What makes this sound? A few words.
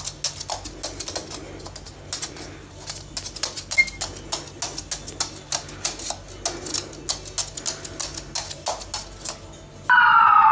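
clicks and wail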